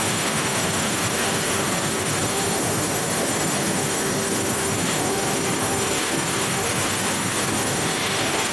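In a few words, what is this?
wind and water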